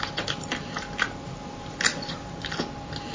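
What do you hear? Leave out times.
Close-up biting and chewing of coated ice cream bars: irregular small crackles and crunches of the hard shell breaking, between softer chewing. A faint steady hum sits underneath.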